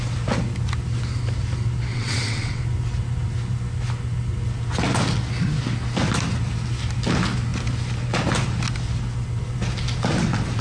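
Tennis balls thrown in quick succession knocking off a catcher's gear and bouncing on artificial turf during a blocking drill: scattered sharp knocks, a couple early and then more closely spaced through the second half.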